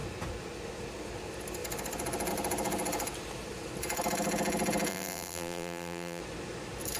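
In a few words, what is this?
slitting saw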